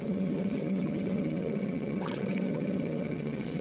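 Outboard motor idling steadily, with one short click about halfway through.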